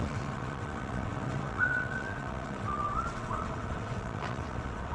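Steady low background noise with a few short, faint whistled notes, each stepping or sliding slightly in pitch, and a single light click about four and a half seconds in.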